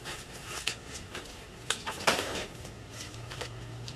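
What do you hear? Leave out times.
Irregular rustling, scraping and light knocks of hands handling a hardcover photobook and its packaging on bubble wrap, with the book slid out of its case and opened, and the plastic crinkling now and then.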